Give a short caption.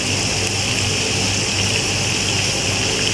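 Potato fingers sizzling in hot oil in a frying pan.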